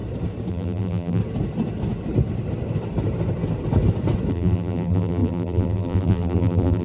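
Passenger train running at speed on the Banihal–Srinagar line, heard from an open coach doorway: a loud, steady rumble of wheels on rails with constant rattle and clatter.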